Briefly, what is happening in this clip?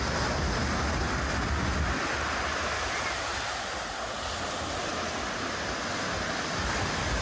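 Sea surf washing onto a beach, a steady rush, with wind rumbling on the microphone.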